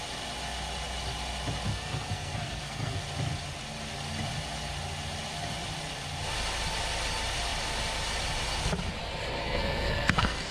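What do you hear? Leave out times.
2010 Mazda 6 engine idling steadily.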